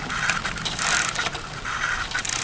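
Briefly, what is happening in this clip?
Bicycle being ridden, heard from the bike.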